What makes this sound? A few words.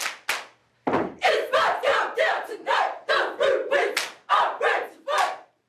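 cheerleaders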